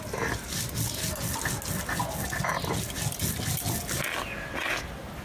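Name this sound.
grinding stone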